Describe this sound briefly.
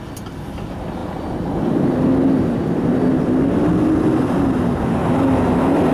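Road traffic.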